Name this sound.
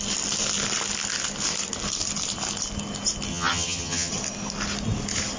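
bubble wrap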